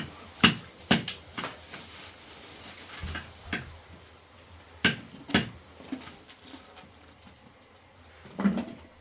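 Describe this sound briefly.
Irregular short knocks and clatter, as of objects being handled, over a faint steady hiss.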